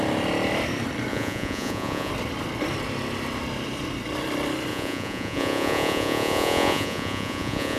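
Motorcycle engine running under changing throttle, its note dropping and rising several times, with steady wind and road noise underneath.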